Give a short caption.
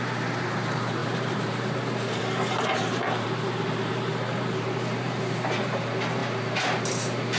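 Pizzeria kitchen background: a steady low hum with a handful of sharp knocks and clatters scattered through, as a pizza is slid on a wooden peel into a wood-fired oven and bakes.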